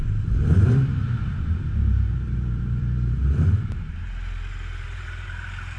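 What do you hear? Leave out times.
Mercedes-Benz 280SL's straight-six engine running, heard close to its twin tailpipes.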